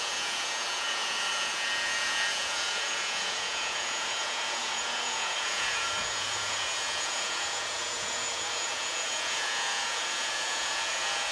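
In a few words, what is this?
electric motor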